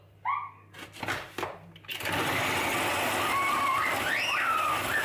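Small electric food processor running steadily as it chops red chillies for sambal, starting about two seconds in after a few sharp clicks. A high voice rises and falls over the motor noise.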